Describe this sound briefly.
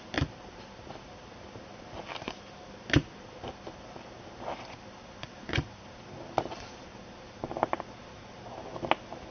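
Topps baseball cards being handled and flipped one by one in the hands.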